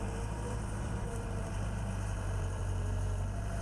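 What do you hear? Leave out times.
John Deere 320 skid steer loader's diesel engine running steadily while the loader works.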